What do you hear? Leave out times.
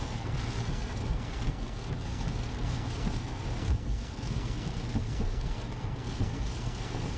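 Heavy rain drumming on a car's roof and windshield, heard from inside the cabin, over a steady low rumble of tyres on a wet freeway.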